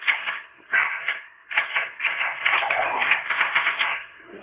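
Small dog barking excitedly in a quick run of short, repeated barks.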